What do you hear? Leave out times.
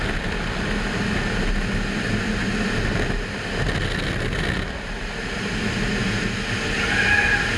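Automatic tunnel car wash running, heard from a camera on the car's hood: a loud, steady rush of water spray and wash machinery.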